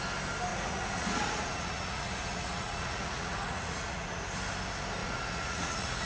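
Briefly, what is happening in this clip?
Mini excavator's diesel engine running steadily under load, with faint high whining from its hydraulics as the arm lowers a slung towable air compressor to the ground.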